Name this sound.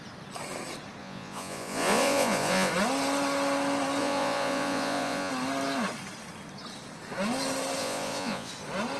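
RC boat motor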